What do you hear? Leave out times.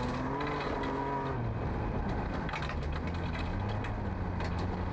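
Folk-race car's engine heard from inside the stripped, caged cabin, revving up and down through the gears under race driving.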